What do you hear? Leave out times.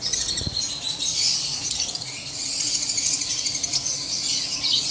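Lovebirds chirping and chattering in rapid, high calls.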